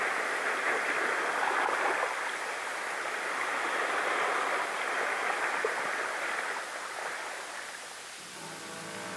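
Steady rushing wash of sea water, fading a second or two before the end, when several steady tones come in.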